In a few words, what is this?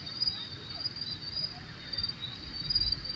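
cricket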